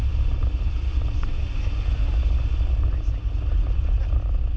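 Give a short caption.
Air-cooled VW Beetle flat-four engine running under way, heard from inside the cabin as a steady low rumble.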